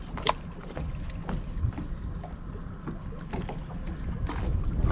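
Low steady rumble on a small fishing boat during a stick-bait cast and retrieve, with a few faint clicks. A loud rushing burst comes near the end.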